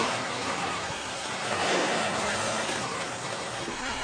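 Lake waves washing, a steady rushing of water that swells and eases.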